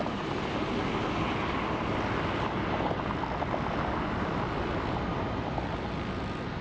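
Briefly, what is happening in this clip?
Steady rumble of construction-site machinery and traffic.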